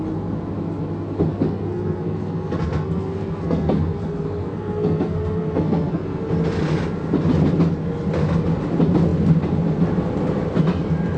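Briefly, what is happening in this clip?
A JR 719 series electric multiple unit pulling away and gathering speed. Its motor and gear whine rises steadily in pitch, and the wheels click over rail joints, growing louder as the train accelerates.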